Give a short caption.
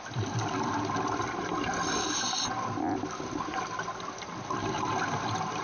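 A scuba diver's regulator breathing underwater.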